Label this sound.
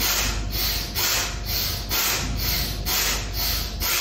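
breathing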